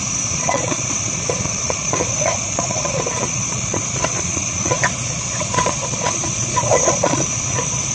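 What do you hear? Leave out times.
Steady high-pitched drone of insects, with scattered light clicks and knocks over it.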